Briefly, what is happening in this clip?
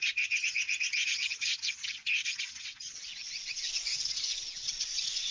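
Swallows twittering.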